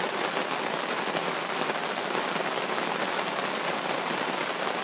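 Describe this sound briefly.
Heavy rain pouring steadily onto a river surface, a dense unbroken hiss.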